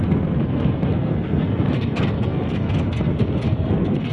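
Antique biplane's engine running steadily on the ground, its propeller turning.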